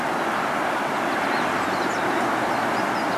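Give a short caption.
Steady hum of distant road traffic.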